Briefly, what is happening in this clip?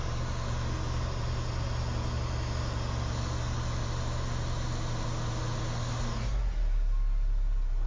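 Roll-off garbage truck's diesel engine running.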